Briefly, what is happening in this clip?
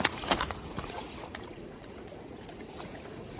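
Sea water lapping and sloshing among concrete tetrapod wave-breaker blocks.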